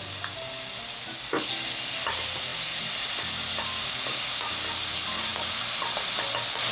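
Minced garlic sizzling in a little oil in a nonstick wok while it is stirred with a wooden spoon, with light taps and scrapes of the spoon against the pan. The sizzle gets louder about a second in.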